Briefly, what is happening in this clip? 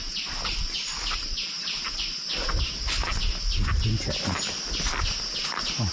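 Footsteps crunching through dry leaf litter and undergrowth.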